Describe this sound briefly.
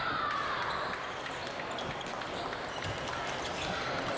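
Badminton play on wooden courts: rackets striking shuttlecocks in sharp clicks, and sneakers squeaking on the floor in several high sliding squeaks.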